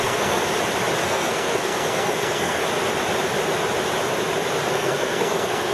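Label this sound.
rapids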